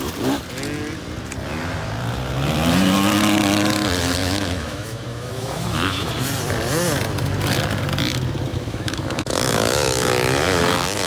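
Enduro dirt-bike engines revving as riders pass, the pitch climbing and dropping several times. The loudest pass comes about two and a half to three and a half seconds in.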